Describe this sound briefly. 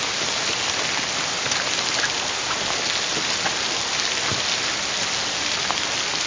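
Steady rain falling on a stone courtyard, with a few sharp clicks now and then.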